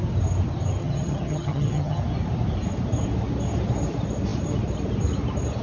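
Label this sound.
chirping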